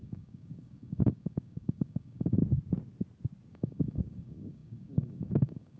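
Crested Cream Legbar hen preening at close range: irregular soft clicks and taps of her beak working through her feathers, over low thumps and rustling, with the sharpest click about four and a half seconds in.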